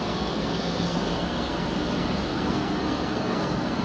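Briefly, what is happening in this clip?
Class 66 diesel locomotive's two-stroke V12 EMD engine working as it hauls a container train toward the listener, a steady drone growing slowly louder.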